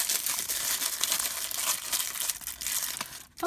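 Crinkly printed wrapper being unwrapped and crumpled between the fingers, a dense run of crackling that dies away just before the end.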